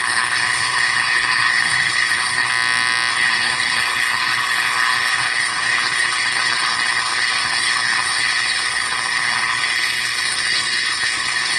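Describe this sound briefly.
AC TIG welding arc buzzing steadily on an aluminium Harley-Davidson Twin Cam 110 cylinder head, filling a damaged exhaust-port stud hole.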